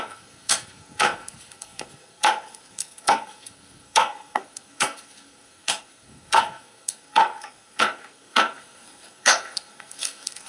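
Modified carpenter's hatchet chopping small chips off the top edge of a wooden stake held on a chopping block: sharp chops, irregularly spaced at about one to two a second, chamfering the stake's top into a crown. The strikes stop about nine and a half seconds in.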